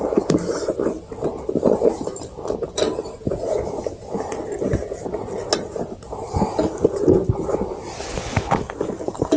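Light handling noises: scattered rustles and clicks, with two sharper knocks about seven and nine and a half seconds in and a brief hiss just before the second.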